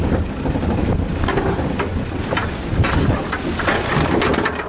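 A vehicle driving slowly over a rough dirt track, its low rumble mixed with wind buffeting the microphone, and a few sharp knocks and rattles from the bumpy ground.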